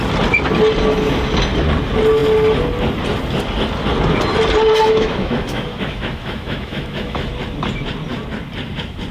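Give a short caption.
Hunslet tank steam locomotive working along the line, its exhaust chuffing in an even rhythm over the running gear.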